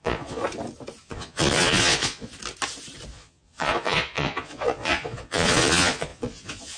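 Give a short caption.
A deck of tarot cards being shuffled by hand.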